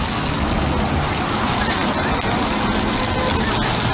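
Bean sprouts and greens sizzling on a hot flat-top griddle as they are stir-fried with metal scrapers, a steady hiss with a couple of sharp clicks of steel scraper against the iron plate.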